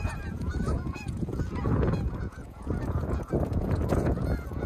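A flock of Canada geese honking over and over, many short calls overlapping, as the birds take off. A heavy low rumble runs underneath.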